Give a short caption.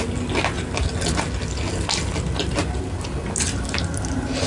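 Close-miked eating sounds: wet chewing with many scattered sharp mouth clicks, over a steady low hum.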